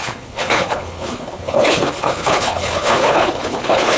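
Soft handling noises: a cardboard box and paper being picked up and moved on a table, with scattered light clicks and rustles.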